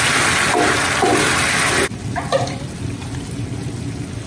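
Sautéed canned sardines in sauce sizzling in a frying pan while a wooden spatula stirs them, knocking against the pan twice. About two seconds in the sizzle cuts off suddenly, leaving it much quieter with a few light clicks.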